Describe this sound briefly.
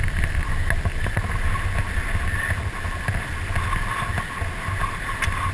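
Mountain bike descending a dirt singletrack.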